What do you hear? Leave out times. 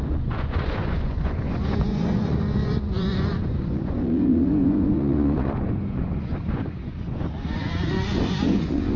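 Motocross bike engine heard from on board, revving up and falling back over and over, its pitch rising and dropping with the throttle and gear changes.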